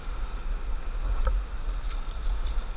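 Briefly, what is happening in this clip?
Steady low rush of river water around a solo whitewater canoe, with a few separate knocks of a paddle against the hull.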